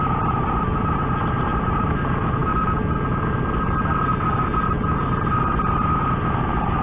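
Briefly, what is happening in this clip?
Experimental dark-ambient noise drone.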